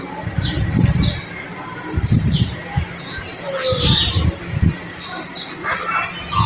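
Small birds chirping in short high notes about twice a second, with a few low thumps in between that are the loudest sounds.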